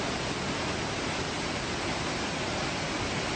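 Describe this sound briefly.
Victoria Falls: water plunging over the cliff into the gorge, heard as a loud, steady, unbroken rush of noise.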